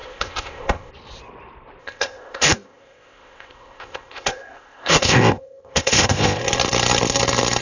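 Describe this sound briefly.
Stick welding with a buzz-box arc welder.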